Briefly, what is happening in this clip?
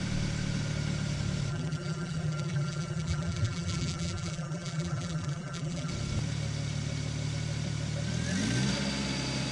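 1983 Datsun Sentra wagon's carburetted four-cylinder engine idling while still cold from a cold start.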